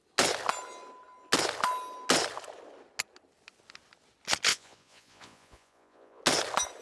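AR-15 semi-automatic rifle fired about seven times at an uneven pace, singly and in quick pairs. Several shots are followed a moment later by a short metallic ring from a distant steel target being hit.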